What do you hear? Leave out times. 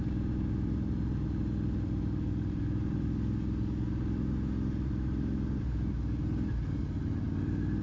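CFMOTO ATV engine running while the quad is ridden along a gravel track.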